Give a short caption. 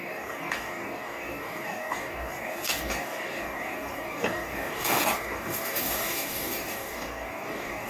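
Scattered light clicks and knocks of boiled crab shell and a ceramic bowl being handled on a kitchen counter.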